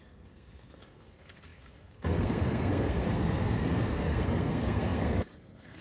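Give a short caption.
Insects chirring steadily in a high thin band.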